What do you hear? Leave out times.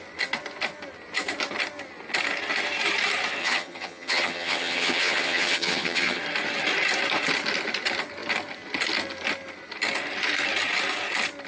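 Toy penguin escalator running: its plastic stair mechanism clatters in a fast, dense rattle of clicks as the toy penguins are carried up the steps, with a few brief pauses.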